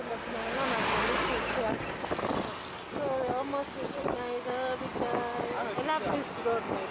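A person's voice inside a moving car, over steady road and wind noise; a broad rush of noise swells and fades about half a second in, with a few small knocks later on.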